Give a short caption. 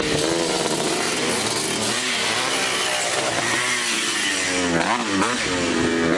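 Engines of 250cc racing quads revving as they pass along a dirt track. The pitch rises and falls again and again with throttle and gear changes.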